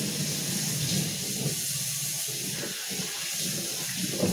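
Kitchen tap running while hands are washed under it: a steady rush of water that stops near the end.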